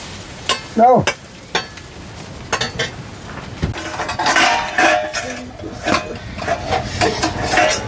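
Metal ladle stirring and scraping in a pan, then stainless steel plates and bowls clinking and clattering together as they are lifted out of a bamboo basket. A short voice-like call about a second in.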